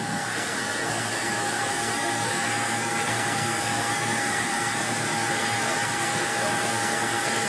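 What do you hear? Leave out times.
Passenger ferry's engines running with a steady drone and a constant high whine.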